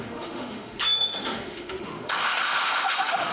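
Iron weight plates on a loaded barbell clinking and rattling during a set of high-bar back squats: a sharp metallic clink with a brief ring about half a second in, then a longer clatter from a little past halfway, over a low murmur of background voices.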